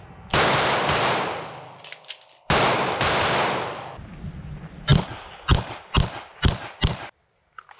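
Staccato P 9mm pistol shots: two single shots about two seconds apart, each with a long echoing decay, then a quicker string of five shots at about two a second.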